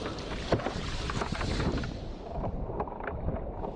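Wind rushing over the microphone and water hissing and splashing as a hydrofoil board rides fast over wind-driven chop, with scattered irregular splashes and one sharp tap about three-quarters of a second in.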